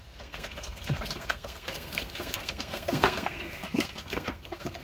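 Young Boer goats' hooves clattering and knocking on a slatted wooden pen floor as they shuffle and move, loudest about three seconds in, with birds cooing in the background.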